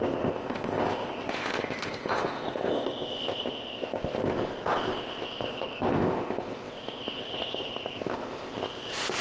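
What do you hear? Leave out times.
Aerial fireworks display: a steady run of shell bursts, bangs and crackles.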